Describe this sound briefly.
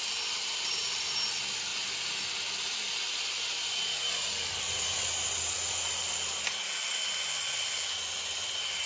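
Cordless drill running steadily under load as it drills into a small metal part.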